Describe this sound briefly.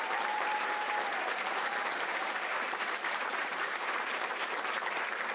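Audience applauding after a choral number.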